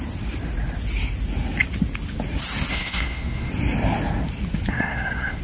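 Dry grass rustling as small saffron milk caps are worked out of the ground with a knife. One brief rustle about half a second long comes near the middle, with a few faint clicks around it.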